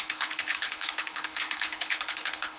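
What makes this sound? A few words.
computer keyboard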